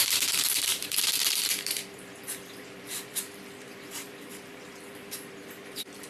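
Aerosol spray can with a straw nozzle giving two hissing bursts of about a second each, followed by a few faint small clicks.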